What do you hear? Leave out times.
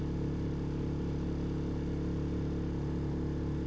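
Suzuki outboard motor running steadily while driving the boat.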